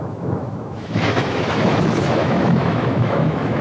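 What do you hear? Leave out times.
Thunderstorm: steady rain hiss with low rumbling thunder.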